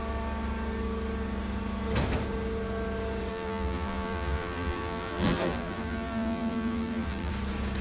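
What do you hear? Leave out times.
Trailer-mounted concrete pump running steadily under load.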